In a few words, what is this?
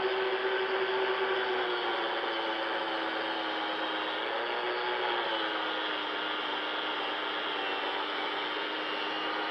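angle grinder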